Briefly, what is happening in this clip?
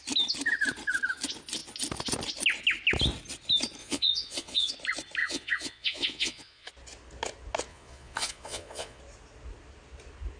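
Knife blade scraping and shaving the bark off a freshly cut wooden stick in quick repeated strokes.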